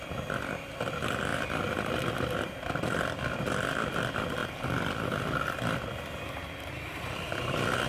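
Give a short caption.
Electric hand mixer running steadily, its wire beaters whisking instant vla (custard powder) and cold water and rattling in a stainless steel bowl.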